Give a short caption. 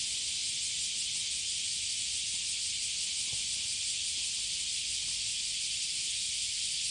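Large brown cicada (abura-zemi) singing: a steady, high-pitched, hiss-like buzz that carries on without pause or pulsing.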